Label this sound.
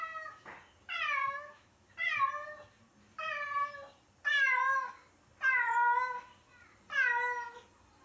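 cat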